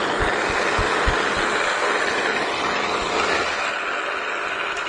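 Roughing end mill on a milling machine cutting a slot in a metal jaw blank under power feed, with coolant flowing: a steady cutting noise, with a few low thumps in the first second or so.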